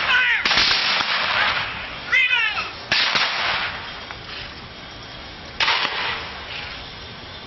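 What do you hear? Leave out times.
Black-powder guns firing blank rounds in a reenactment skirmish: about five loud shots at irregular intervals, each fading away slowly. Loud, wavering cries come between the first few shots.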